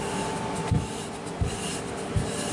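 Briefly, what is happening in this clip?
Wooden rolling pin rolling out pie crust dough on a floured countertop.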